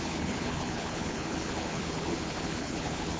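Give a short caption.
Bell 206 helicopter's turboshaft engine and rotor running steadily.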